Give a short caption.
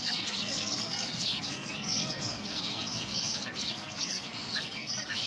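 A flock of small songbirds chirping and chattering continuously, many short calls overlapping into a dense chorus.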